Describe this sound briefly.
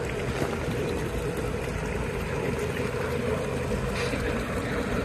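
Diesel engine sound from the onboard sound decoders of G-scale Bachmann Dash-9 model locomotives, a steady rumble that grows louder as the train comes nearer, over the trickle of a small pond waterfall.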